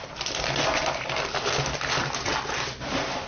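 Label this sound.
paper wrapping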